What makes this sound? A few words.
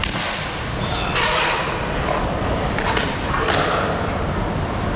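skateboard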